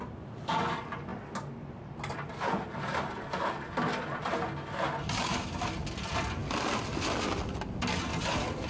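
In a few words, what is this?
fry basket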